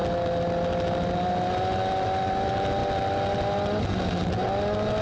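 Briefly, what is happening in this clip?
A racing mini truck's engine and drivetrain running hard at speed, loud from under the car beside the rear differential. The engine note holds steady.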